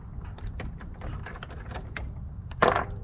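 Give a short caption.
Hand tools working on a furnace blower assembly: metal scraping and clinking.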